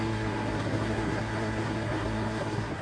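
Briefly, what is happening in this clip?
Tractor engine running under the load of its backhoe hydraulics, which are pulling on a seized bus wheel hub. The engine speed steps up and down several times.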